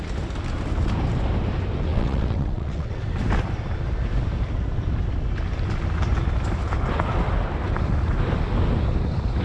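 Wind buffeting the microphone of a camera on a moving mountain bike, over the rumble of tyres on a dirt trail, with scattered knocks and rattles from bumps.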